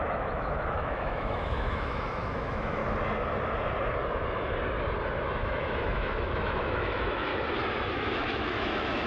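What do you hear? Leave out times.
Boeing 787-9 Dreamliner on approach.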